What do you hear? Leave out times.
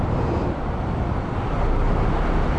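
Steady motor-vehicle rumble, heaviest in the deep low end, unbroken and without a clear engine pitch.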